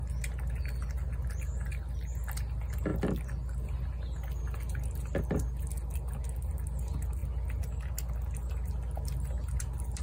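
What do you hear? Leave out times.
Cats eating shredded wet food from plates: small wet chewing and smacking clicks throughout, with a few louder clicks, over a steady low rumble.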